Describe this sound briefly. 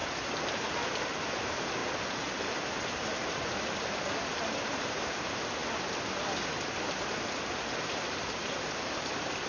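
Heavy rain falling steadily on corrugated metal roofing, an even rushing patter with no letup.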